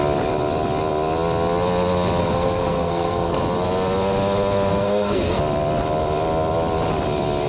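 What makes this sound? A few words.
dirt bike engine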